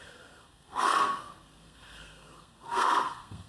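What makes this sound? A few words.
breathing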